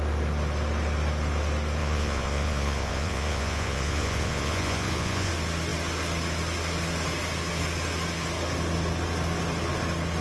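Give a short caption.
Large sawmill band saw running steadily as its blade rips lengthwise through a big hardwood log: a deep, constant motor hum with a faint regular pulse under a broad rasping cutting noise.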